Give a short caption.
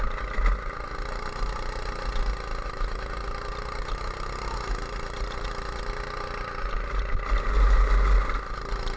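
Go-kart engine running under load on track, its pitch rising and falling with speed through the corners, with several bursts of low rumble from wind on the on-board camera.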